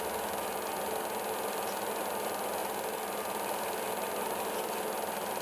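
A steady mechanical running sound, like a motor, at an even level throughout.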